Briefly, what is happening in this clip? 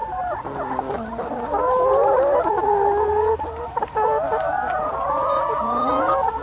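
A flock of free-range brown hens clucking and calling, many voices overlapping.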